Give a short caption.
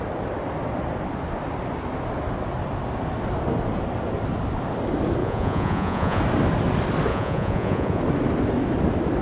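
Rough sea surf breaking and washing over shore rocks, with wind buffeting the microphone.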